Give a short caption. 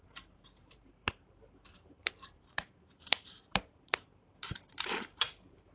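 Blue metal snap hair clip being clicked open and shut by hand: a dozen or so sharp clicks at irregular intervals.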